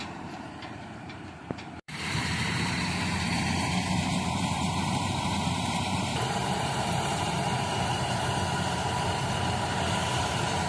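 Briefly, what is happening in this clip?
Diesel tractor engine running under load.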